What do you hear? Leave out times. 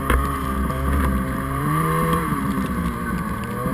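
Snowmobile engine revving up and down as the sled pulls through deep powder, its pitch rising and falling again and again.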